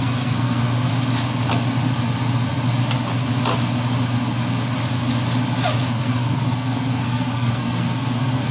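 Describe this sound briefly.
A steady low machine hum, with a plastic bag crinkling now and then and a few light clicks.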